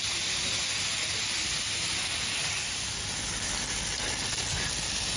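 Sausages and chunks of meat sizzling steadily on a flat barbecue hotplate, with a few light clicks of metal tongs against the plate.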